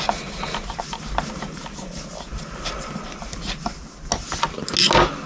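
Precision screwdriver turning a small screw through a wheel onto its hex on a 1/24-scale Axial SCX24 crawler: faint scraping, rubbing and small clicks. About five seconds in there are a few louder knocks.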